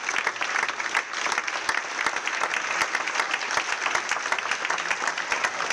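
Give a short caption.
Sustained applause from a roomful of people clapping, steady throughout, with some individual claps standing out sharply.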